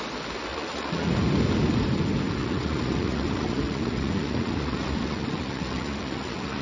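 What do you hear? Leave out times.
Heavy rain of a flood-causing downpour pouring steadily.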